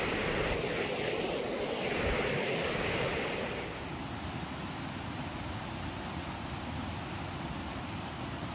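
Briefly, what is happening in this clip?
Mountain river rushing through a rocky gorge, a steady noise of fast water.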